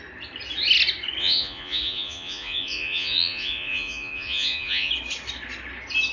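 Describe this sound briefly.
Domestic canaries singing: a continuous run of rapid trills and chirps, with a few held whistled notes.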